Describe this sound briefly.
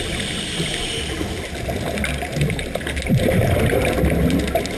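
Scuba regulator breathing heard underwater.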